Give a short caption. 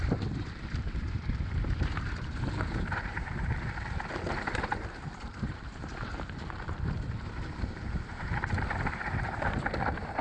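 Wind buffeting the microphone of a mountain bike descending a leaf-covered forest singletrack, over the tyres rolling and crackling through dry fallen leaves, with scattered knocks and rattles from the bike.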